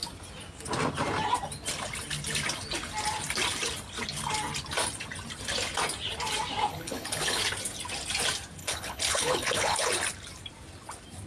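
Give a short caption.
Clothes being washed by hand in plastic tubs of soapy water: irregular sloshing and splashing, with scattered sharp knocks against the tubs.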